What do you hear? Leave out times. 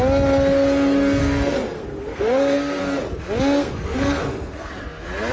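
Snowmobile engine revving up and down as the throttle is worked.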